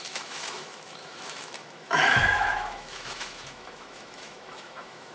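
Plastic cling wrap crinkling as it is pulled and stretched over a metal baking tray, with one louder tearing burst about one and a half seconds in and a shorter one near the end.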